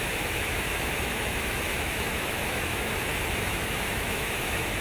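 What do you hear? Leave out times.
Fountain water pouring over concrete blocks: a steady, unbroken rush of falling water.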